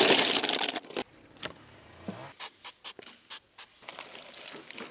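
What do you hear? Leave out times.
Prawns and other seafood sizzling on a hot steel griddle plate over charcoal, in short stretches that start and stop abruptly.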